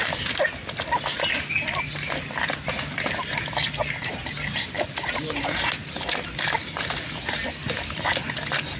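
Two kittens eating rice from plastic bowls: quick, irregular wet chewing and smacking clicks.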